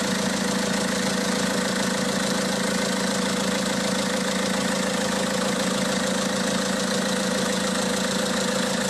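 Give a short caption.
Peugeot 207's 1.6 HDi DV6ATED4 four-cylinder turbodiesel idling steadily, heard close up in the open engine bay.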